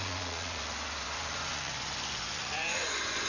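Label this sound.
car engine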